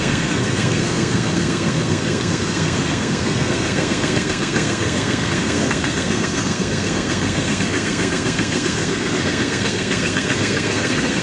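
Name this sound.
freight train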